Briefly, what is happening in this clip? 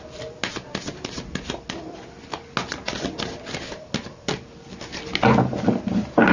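A deck of tarot cards being shuffled by hand: a run of soft, irregular card clicks and slides.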